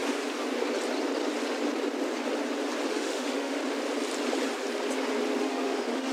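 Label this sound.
lapping water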